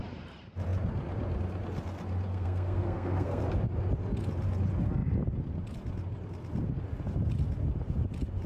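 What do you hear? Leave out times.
Jet engines of a Xian H-6K bomber running loud on the airfield.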